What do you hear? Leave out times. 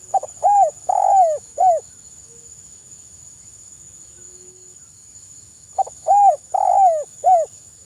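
Spotted dove cooing.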